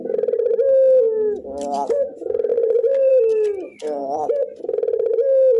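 Domestic ringneck dove (puter) giving its laughing coo, three times: each call is a held note that drops at the end, then a short coo that rises and falls.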